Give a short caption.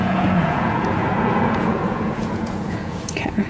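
Hands handling a crocheted yarn motif and plastic crochet hook.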